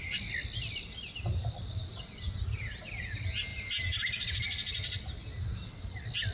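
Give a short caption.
Birds chirping in woodland: many short, sharp high calls come in clusters throughout, over a steady high hiss.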